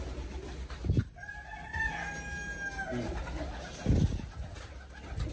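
A rooster crows once, a single held call of about a second and a half that drops slightly at the end. Two dull low thumps come about half a second in and about three and a half seconds in.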